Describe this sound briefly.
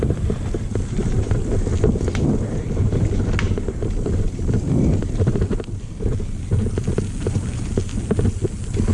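Mountain bike riding down a dirt trail: tyres rolling and the bike rattling over the bumps, with a few sharper clicks and wind rushing over the microphone.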